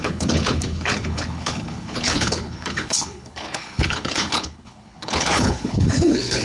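Handling noise from the recording phone as it is moved about: scattered clicks, knocks and rustling, with a short quiet gap about four and a half seconds in.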